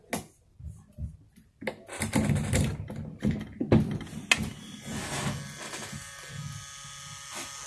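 Handling knocks and rustles as a CNC Q5 rotary tattoo pen is picked up, then from about four and a half seconds in its motor runs steadily, set at about 7 volts.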